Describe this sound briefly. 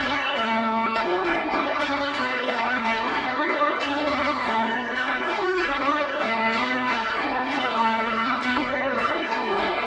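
The front six church bells of a larger ring, rung full-circle in English change-ringing style, heard loud and close from inside the bell chamber. The bells strike one after another in a continuous, evenly spaced pattern of runs that step down in pitch.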